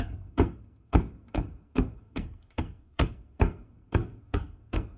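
Hand axe chopping into a green black walnut branch stood on end on a stump chopping block: a steady run of sharp chops, about two and a half a second, shearing wood off the ladle blank.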